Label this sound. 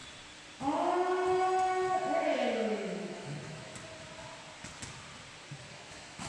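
whistle, shout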